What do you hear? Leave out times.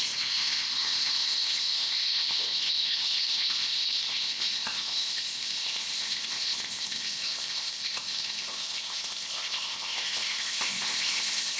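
Marinated quail pieces sizzling loudly as they shallow-fry in hot oil in a metal wok.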